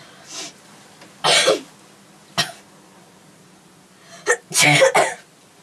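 A girl coughing in separate short bursts: a loud cough about one and a half seconds in, a couple of fainter ones, and a loud double cough near the end.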